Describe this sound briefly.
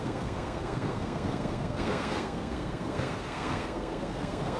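Steady wind rush buffeting the microphone of a Honda CBR600F3 sport bike on the move.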